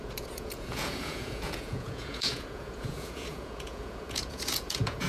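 Small clicks of alligator clip leads and a diode being handled and unclipped on a bench, with one sharp click about two and a half seconds in and a quick run of clicks near the end.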